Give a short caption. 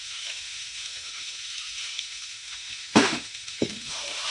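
Chopped brinjal and taro frying in hot oil in an iron kadhai.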